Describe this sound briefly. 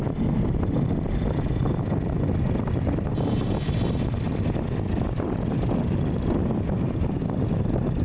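Wind buffeting the microphone on a moving two-wheeler, with its engine and road noise underneath, loud and steady.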